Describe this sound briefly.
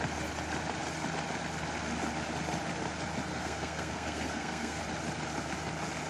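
Outboard motor running at a steady low speed, with an even rushing noise over it.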